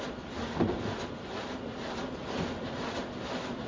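Print-shop machine running steadily with a mechanical whir. A single thump comes about a second in.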